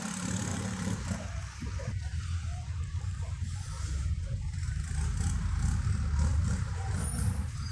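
Longtail boat engine running steadily on the river, a continuous low rumble.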